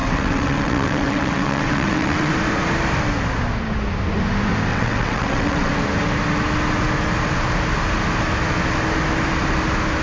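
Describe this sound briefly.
Off-road vehicle engine running steadily while driving over rough desert ground.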